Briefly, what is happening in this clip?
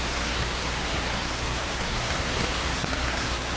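Steady hiss of an old optical film soundtrack, with scattered faint clicks and a low steady hum underneath.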